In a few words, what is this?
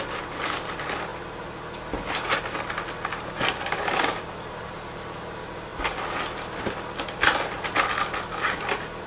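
scrap metal pieces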